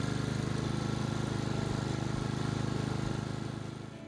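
Honda HRX476C2 lawnmower's single-cylinder four-stroke engine running steadily just after a recoil pull-start. It fades away near the end.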